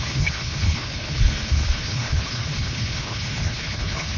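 Chopped onions and spices sizzling steadily in oil in a nonstick pan, with a few dull low bumps in the first two seconds.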